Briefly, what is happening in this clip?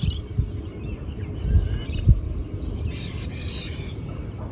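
Birds calling outdoors: several short high calls.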